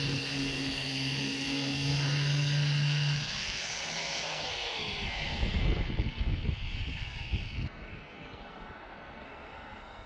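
Electric random orbital sander running against the canoe's plastic hull, with a steady hum and hiss, then shutting off about three and a half seconds in and winding down with a falling whine. A couple of seconds of irregular low rumbling and bumps follow, then a heat gun blows steadily with a faint high whine while a plastic weld rod is melted onto the cracked hull.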